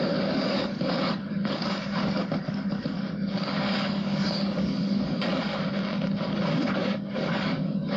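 Blanket and bedding rustling and rubbing close to a microphone in irregular waves, over a steady low hum.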